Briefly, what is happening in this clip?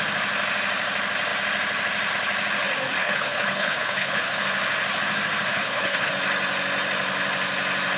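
Truck-mounted forklift's engine running steadily near idle while its forks are raised on the mast, the engine note shifting a few times as the hydraulics work.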